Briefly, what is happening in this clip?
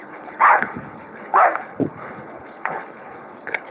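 Small terrier giving excited play barks at a toy held up out of its reach.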